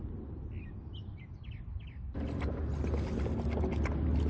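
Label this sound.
dog drinking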